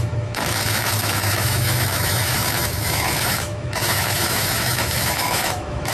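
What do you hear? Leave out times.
MIG welding arc from a KOBE MIG-272 PRO welder.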